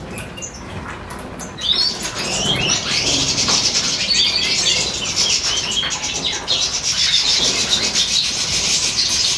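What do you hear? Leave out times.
A flock of caged Siberian goldfinches twittering and singing all together, with wings fluttering.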